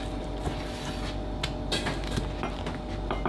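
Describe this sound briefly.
Chef's knife slicing through a block of raw pork belly, the blade knocking sharply on the cutting board now and then.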